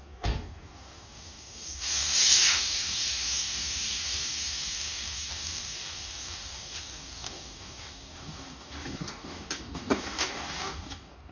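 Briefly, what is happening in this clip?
A sharp knock.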